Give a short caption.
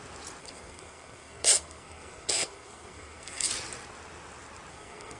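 Aerosol can of Liquid Wrench penetrating oil sprayed through its straw in about six short hissing spurts onto a seized axle.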